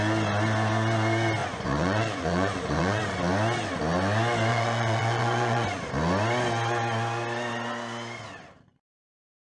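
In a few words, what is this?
moped engine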